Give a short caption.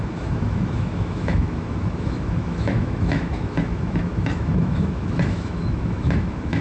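Kitchen knife scraping the skin off vegetables.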